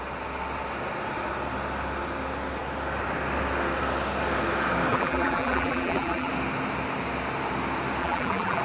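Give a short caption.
Street traffic.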